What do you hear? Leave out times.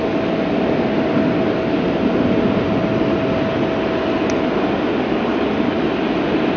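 CFM56-powered Airbus A319 jet engines running at low power while the airliner taxis: a steady rumble with a steady whine held on one pitch.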